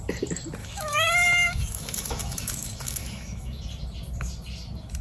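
A domestic cat meows once, a short call about a second in that lasts under a second.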